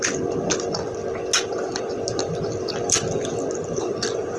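Close-miked wet mouth clicks and smacks of chewing spicy buffalo wings. The sharp clicks come irregularly, a few a second or so apart, the loudest about two and a half seconds in.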